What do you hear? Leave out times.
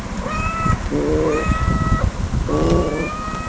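Recorded cat meows played back through computer speakers.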